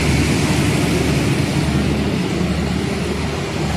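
Passenger coaches of a State Railway of Thailand train rolling past close by: a loud, steady rumble and rush of wheels on the rails with a low drone underneath.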